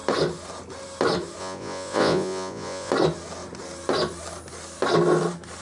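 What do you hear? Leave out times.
Epson Stylus Photo R1900 inkjet printer, converted for direct-to-garment printing, printing onto a T-shirt: the print-head carriage motor whirs as the head shuttles back and forth.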